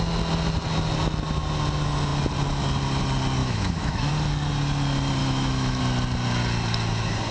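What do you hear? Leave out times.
Suzuki GSX-R1000 K4 inline-four sportbike engine heard onboard at speed, with wind rush throughout.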